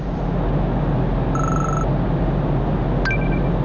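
Steady low rumble of the car ferry's engines heard from the open deck. About one and a half seconds in there is a brief high trilling beep, and a little after three seconds a sharp click with a short chirp.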